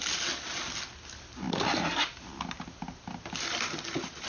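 Rustling and small clicks of things being handled and packed into a bag, with a louder rustle about two seconds in.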